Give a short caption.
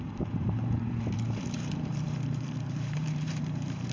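Plastic parts bags crinkling and rustling as they are handled, in short irregular crackles, over a steady low hum.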